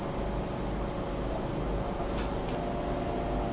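Steady hum and low rumble inside an MRT train carriage, with several steady tones, and a few faint clicks about one and a half to two and a half seconds in.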